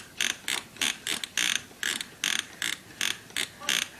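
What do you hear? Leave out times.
Plastic baby activity toy clicking as its spinning parts are turned by hand: a few loose clicks.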